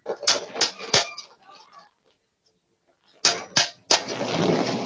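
Hammer striking a nail to punch holes in a thin metal sheet resting on a wooden board: sharp taps, three about a second in and three more after a pause of about two seconds.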